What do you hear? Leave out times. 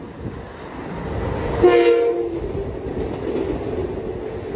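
Long Island Rail Road electric commuter train sounding two short horn blasts as it approaches.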